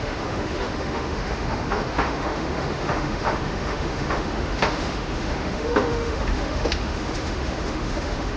cologne, main station, international announcements - cologne, hauptbahnhof, internationale durchsagen
international announcements at cologne main station
soundmap nrw - topographic field recordings - social ambiences
25 April 2008